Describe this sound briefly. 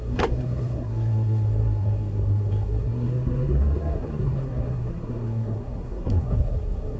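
2023 Toyota RAV4 driving.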